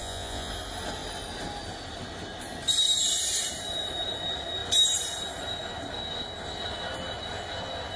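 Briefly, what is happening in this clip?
Twin WDG-4 diesel locomotives running light, their two-stroke diesel engines giving a steady low rumble.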